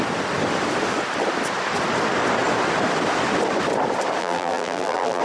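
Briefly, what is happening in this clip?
Wind on the microphone over the steady wash of ocean surf breaking on the beach.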